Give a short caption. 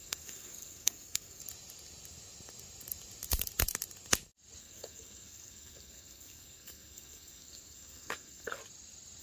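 Steady high-pitched insect chorus.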